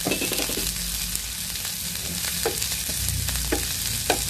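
Diced garlic, onion and red bell pepper sizzling in hot oil in a nonstick frying pan. A wooden spatula scrapes and taps against the pan several times as it stirs them.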